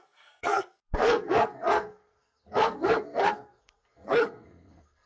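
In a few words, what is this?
dog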